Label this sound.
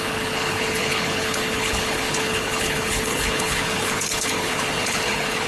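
room tone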